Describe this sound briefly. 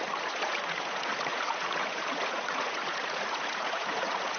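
Small shallow forest stream flowing: a steady, even rush of water with fine trickling ticks in it.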